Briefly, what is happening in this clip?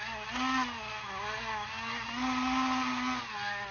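Dremel rotary tool spinning a small wire brush, cleaning out the piston-seal grooves in a motorcycle brake caliper's bores.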